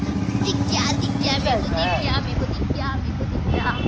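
A motorcycle riding along a street, a steady low rumble that cuts in abruptly just after the start, with voices talking over it.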